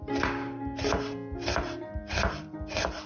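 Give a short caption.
Kitchen knife slicing a peeled onion on a wooden cutting board.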